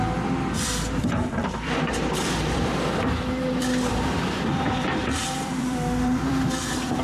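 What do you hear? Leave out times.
Excavator working at close range: diesel engine running under a hydraulic whine that comes and goes as the arm moves. Frequent knocks and rattles come from the bucket working gravel.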